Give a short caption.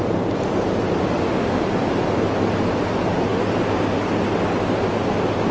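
Steady rushing of surf and wind on the microphone, with a low steady hum underneath.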